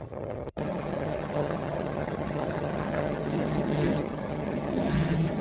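An engine running steadily, swelling louder briefly a couple of times, heard after a sudden break in the sound about half a second in.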